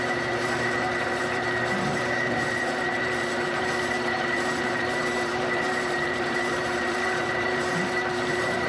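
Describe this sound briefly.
Tree vertical milling machine running.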